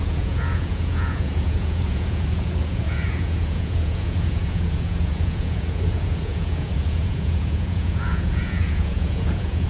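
A bird gives short, harsh calls: two about a second in, one about three seconds in, and two more near the end, over a steady low rumble.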